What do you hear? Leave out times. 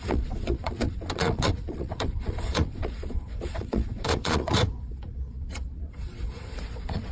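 Plastic dashboard trim and a car radio being worked with a plastic pry tool and a metal removal rod: irregular clicks, taps and scrapes.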